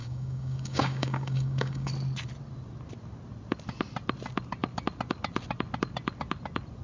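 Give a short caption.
Tennis balls struck by a racket and bouncing on a court.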